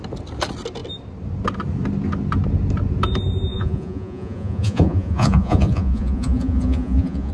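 Refuelling a pickup truck at a gas pump: clicks and clunks of the fuel door, filler cap and nozzle being handled, then a steady low hum of the pump running as fuel flows into the tank, with louder knocks of the nozzle about five and a half seconds in.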